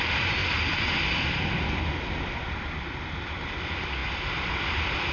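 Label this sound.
wind noise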